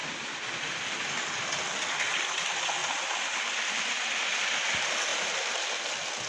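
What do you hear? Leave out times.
Battery-powered Lego trains running on plastic track: a steady whirring rattle of small motors and plastic wheels over track joints that swells and fades several times as trains pass near.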